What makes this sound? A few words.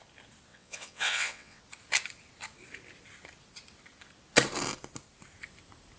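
scissors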